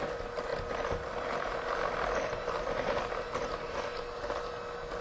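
Electric hand mixer running steadily with a constant motor whine, its beaters creaming butter and sugar in a glass bowl.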